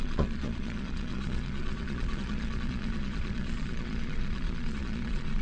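Fishing boat's outboard motor running steadily at slow trolling speed, a low even drone, with a single knock about half a second in.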